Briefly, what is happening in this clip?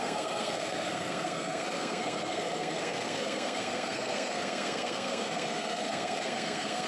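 Steady outdoor background noise, an even hiss with a thin, high, steady tone above it.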